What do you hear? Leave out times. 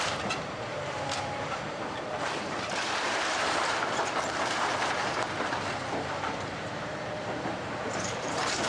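Komatsu hydraulic excavator demolishing a wood-framed house: a continuous clattering crunch of breaking boards and falling debris that swells and eases in surges, with the machine running underneath.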